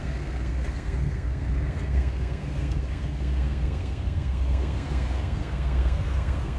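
Stingray cuddy cabin boat under way: a steady low engine hum with the rush of water along the hull and wind buffeting the microphone.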